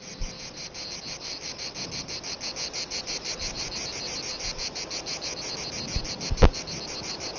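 Steady, rapid insect chirping, high-pitched and pulsing evenly, with one sharp click a little past six seconds in.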